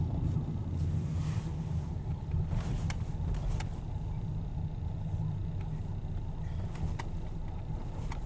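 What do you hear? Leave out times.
Steady low rumble of a car's engine and tyres heard inside the cabin as it drives slowly, with a few scattered faint clicks.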